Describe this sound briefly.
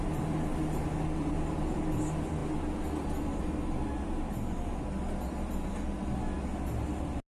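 Mitsubishi-engined bus under way, heard from inside the cabin: the diesel engine running steadily under a wash of road and tyre noise.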